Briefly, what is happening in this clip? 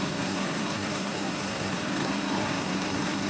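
Craftsman push mower's single-cylinder Briggs & Stratton OHV engine running at a steady speed of about 3000 RPM, with no change in pitch or level.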